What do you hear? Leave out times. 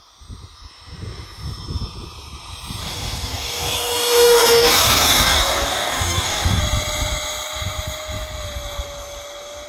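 A 50 mm electric ducted fan (FMS impeller on a 4S battery) in a model Iskra jet, whining and rushing as it makes a low pass.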